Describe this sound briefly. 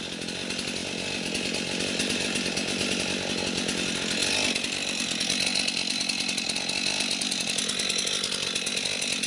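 Stihl MS 251 C two-stroke chainsaw idling.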